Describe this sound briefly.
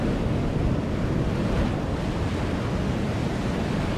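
Loud, steady rush of whitewater rapids heard from a kayak running them, with water and spray buffeting the microphone.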